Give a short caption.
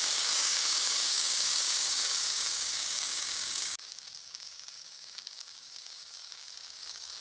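Turkey cutlets sizzling as they fry in oil on a steel saj pan made from a harrow disc.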